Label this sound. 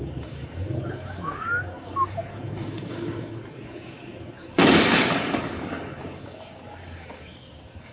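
fireworks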